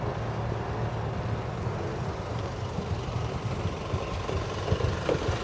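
Class 56 diesel locomotive's Ruston-Paxman sixteen-cylinder engine running with a steady low rumble as the locomotive draws slowly toward the listener. A few short knocks come about four and a half seconds in.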